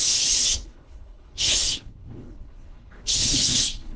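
A man making a hissing "shhh" three times into a microphone, each under a second, imitating the rush of a river.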